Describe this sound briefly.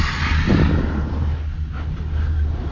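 Steady low rumble of wind buffeting the microphone on a moving six-seat chairlift.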